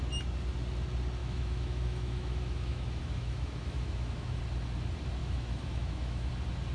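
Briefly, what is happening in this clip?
Steady drone of a light aircraft's engine and propeller heard inside the cabin on approach to land, a deep hum under an even rush of noise.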